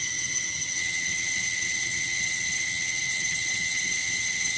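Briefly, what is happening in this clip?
A series-wound DC motor under full PWM regenerative braking, charging a supercapacitor bank, gives a steady high-pitched whine.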